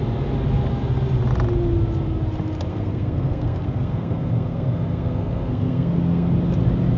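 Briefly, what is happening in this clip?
Supercharged Lexus IS200's 2.0-litre straight-six engine heard from inside the cabin at track pace, its pitch rising and falling again and again as the car accelerates and lifts, over steady road noise.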